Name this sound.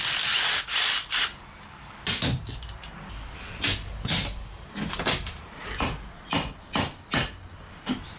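power drill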